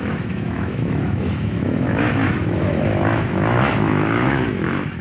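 Trail dirt bike engine revving up and down on a dirt track, its pitch rising and falling repeatedly in the middle of the stretch and easing off near the end.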